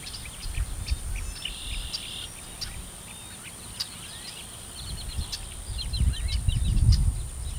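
Birds chirping in short calls, with a brief buzzy trill and, later, a quick run of notes, over a steady high-pitched hum. A low rumble builds in the last two seconds.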